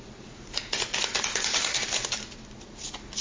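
A deck of oracle cards being shuffled by hand: a quick run of flicking clicks starts about half a second in and thins out shortly before the end.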